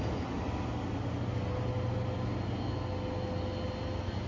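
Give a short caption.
Heavy trucks' diesel engines running on a steep hill road.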